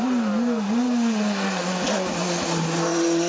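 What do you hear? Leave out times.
Open-wheel single-seater race car's engine under load.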